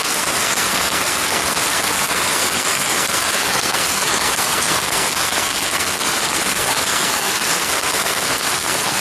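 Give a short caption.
Steady rain falling, an even hiss with a fine patter of individual drops.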